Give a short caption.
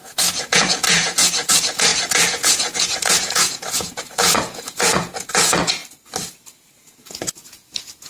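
Knife slicing an onion on a wooden cutting board.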